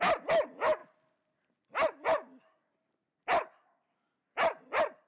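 A Portuguese Podengo barking: three quick barks, then two, then one, then two more, each short and sharp.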